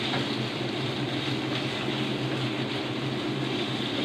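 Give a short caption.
Sliced beef sizzling in a non-stick frying pan as it is stir-fried with a spatula, with a few light scrapes, over a steady low hum.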